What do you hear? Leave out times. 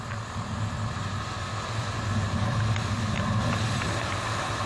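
Suzuki Raider R150 Fi motorcycle engine running steadily under way, with wind noise on the camera's microphone, growing gradually louder.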